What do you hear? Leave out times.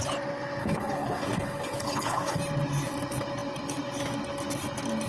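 Small clicks and handling knocks of hand tools and thin wire being worked on a cutting mat.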